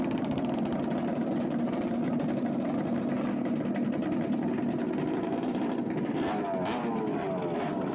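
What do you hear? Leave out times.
Many motorcycle engines running and being revved together in a slow-moving column, loud and continuous.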